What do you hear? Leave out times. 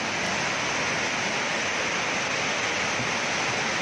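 The Beas River in monsoon flood, a swollen, silt-laden torrent rushing over boulders: a loud, steady rush of white water that does not let up.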